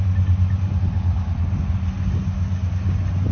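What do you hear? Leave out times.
Engine of rice-harvest machinery running steadily at a constant speed, an even low hum.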